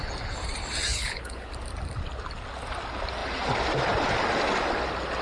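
Sea water washing against rocks, mixed with wind on the microphone, with a swell of water noise about three and a half seconds in.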